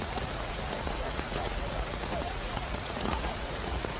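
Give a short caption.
Steady rain falling: an even hiss flecked with the fine patter of drops.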